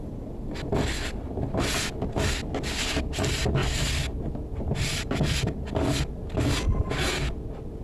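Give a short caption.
Stiff, crinkly gele headtie fabric rustling and crackling in about ten irregular, short bursts as a hand handles and turns the mannequin head wearing it, over a faint steady hum.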